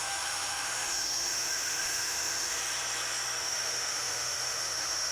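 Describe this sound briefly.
Alexander Model 3A pantograph's spindle motor running steadily, its engraving cutter cutting into a watch dial blank.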